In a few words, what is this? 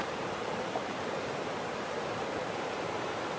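stream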